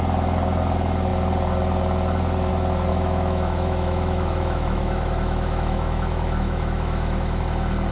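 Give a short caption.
Turbocharged 2.0-litre four-cylinder of a 2019 Volvo V40 T5 through a Polestar exhaust, idling steadily just after a cold start.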